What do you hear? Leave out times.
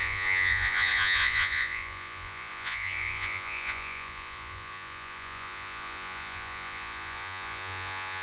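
Go-kart engine running under way, heard from the kart itself.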